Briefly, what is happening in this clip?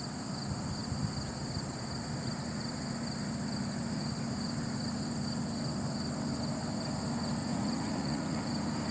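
A steady, high insect chorus with a fine pulsing texture.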